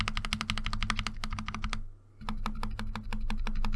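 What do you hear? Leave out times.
Typing on a Kemove Snowfox 60% mechanical keyboard fitted with its stock keycaps and lubed Akko Rose Red linear switches. The case is filled with coins, tape and foam, and the PCB is tape-modded.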